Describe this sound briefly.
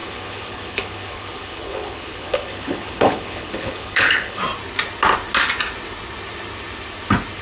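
Onions and spice paste frying in an aluminium karahi, stirred with a wooden spoon that knocks and scrapes against the pan.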